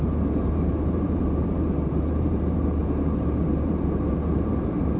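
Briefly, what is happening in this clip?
Steady cabin noise of a jet airliner in flight: engine and airflow rush with a strong low hum, heard from a window seat inside the cabin.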